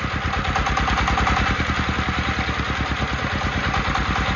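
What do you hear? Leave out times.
Single-cylinder diesel engine of a công nông three-wheeled farm dump truck running steadily, a rapid even beat with mild swells in loudness.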